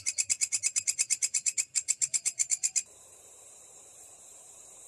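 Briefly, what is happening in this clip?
Walang kecek katydid stridulating: a loud, very fast run of clicks in a long trill.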